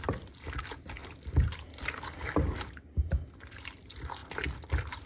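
A hand squishing and kneading wet minced pork with grated onion, egg and milk-soaked bread in a bowl: irregular wet squelching, with a few soft thumps.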